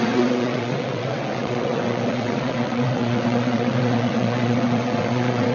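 High-powered commercial countertop blender running steadily at speed, its motor humming as it purées a thick fufu mixture smooth. The sound eases a little about half a second in.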